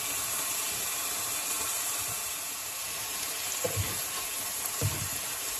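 A steak sizzling steadily in melted butter in a frying pan, with chopped onion and garlic frying around it. A few soft, low thuds come in the second half.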